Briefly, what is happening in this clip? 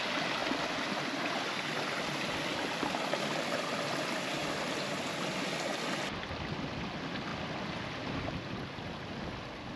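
Small stream cascading into a deep rock chasm: a steady rush of falling water.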